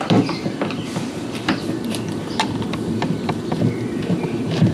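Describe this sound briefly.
Irregular small clicks and taps of a screwdriver and hands working at the screws and vent openings of a fridge's plastic back panel.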